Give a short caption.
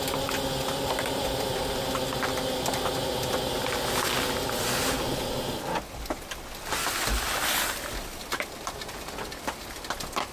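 Hot water poured in a thin stream from a small aluminium kettle into a paper drip-coffee bag hung on a metal mug.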